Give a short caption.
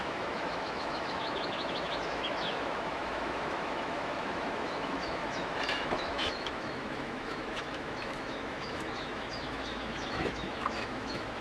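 Steady rush of a river flowing by, with birds chirping in short bursts.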